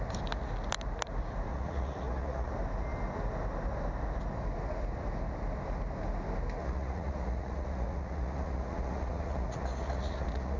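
Steady low rumble of a river ferry under way: engine drone mixed with wind on the microphone, with a few faint clicks about half a second in.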